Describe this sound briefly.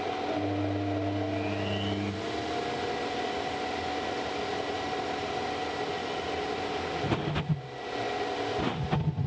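Waste oil burner's blower running with a steady hum.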